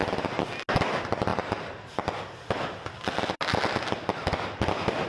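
Fireworks going off in a dense, rapid crackle of pops and bangs. The sound cuts out for an instant twice.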